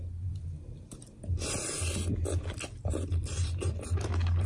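Close-up chewing and crunching of a raw shrimp salad, irregular and crackly, with short clicks of a fork in the bowl.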